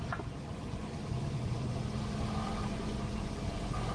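Cessna 172's piston engine and propeller droning steadily, heard from inside the cockpit. The engine note shifts a little over a second in and grows slightly louder.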